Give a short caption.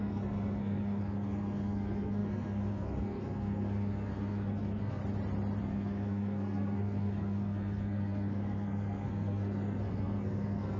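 An engine's loud, steady drone at one unchanging low pitch, with a rushing noise over it.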